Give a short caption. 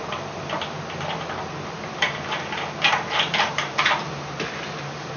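Small irregular clicks and ticks, several in quick clusters, as screws and a small hand tool knock against the Explore Scientific Twilight I mount head while the camera tripod adapter is lined up and screwed on.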